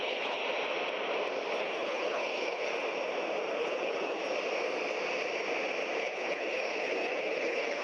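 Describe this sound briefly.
Boeing 767-300ER's twin GE CF6-80C2 turbofans at take-off thrust through the take-off roll, lift-off and climb-out: a loud, steady jet rumble and roar.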